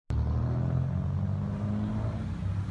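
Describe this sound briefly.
Street traffic.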